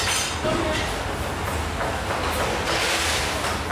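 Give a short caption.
Chef's knife chopping a red onion on a plastic cutting board: quick runs of light taps.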